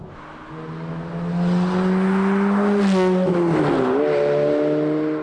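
Ferrari F430's naturally aspirated V8 engine revving up under acceleration. Its pitch climbs steadily, dips briefly about three and a half seconds in, then holds high.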